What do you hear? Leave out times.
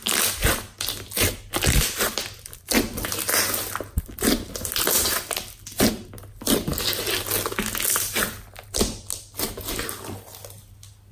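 Glossy slime being stretched, folded and pressed by hand: sticky squishing with clusters of sharp crackling clicks and pops, in bursts with short pauses between them.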